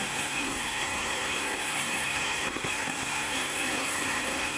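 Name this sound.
hand mixer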